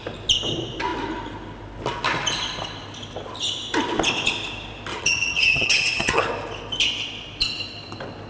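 A real tennis rally: the hard ball struck by rackets and banging off the court's walls and floor, about a dozen sharp hits at an uneven pace. Each hit rings and echoes briefly in the enclosed court.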